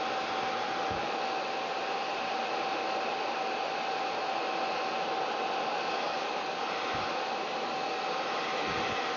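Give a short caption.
Hand-held hair dryer running steadily, a loud rush of air with a steady motor whine, its nozzle pressed into a coiled bundle of damp cloth.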